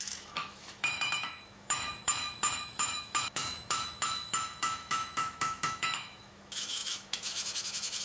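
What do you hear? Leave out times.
Hot steel being worked on an anvil.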